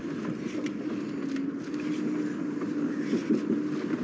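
Car running at low speed, heard from inside the cabin: a steady low engine and road hum, with a few light knocks and clicks, the sharpest about three and a half seconds in.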